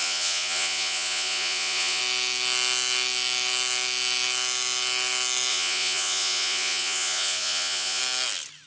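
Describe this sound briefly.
Corded rotary hammer in hammer mode, its bit driven into concrete around a fence post base.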